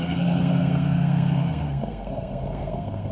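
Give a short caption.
Straight-piped 6.0-litre Powerstroke V8 turbo-diesel of a Ford Super Duty pickup running as the truck rolls slowly along.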